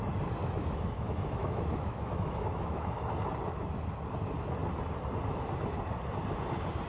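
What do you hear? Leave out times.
An EMD WDP4B diesel locomotive sounds its horn.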